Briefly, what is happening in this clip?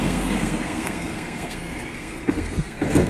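A car passing by on the street.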